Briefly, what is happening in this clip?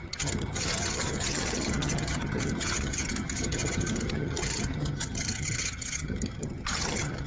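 Motorcycle on the move: wind buffeting the microphone over engine and road noise.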